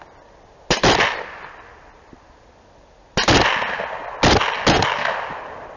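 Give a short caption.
Several rifle shots.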